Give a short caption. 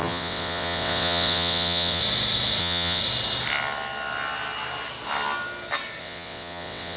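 Table saw running with its blade tilted to 10 degrees, bevel-cutting solid cedar boards.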